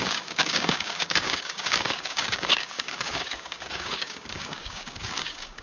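Footsteps crunching in snow: an irregular run of crisp crunches, about two to three a second, growing fainter in the last couple of seconds.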